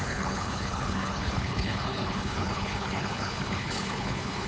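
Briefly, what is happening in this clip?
Freightliner M2 106 grapple truck's diesel engine idling steadily.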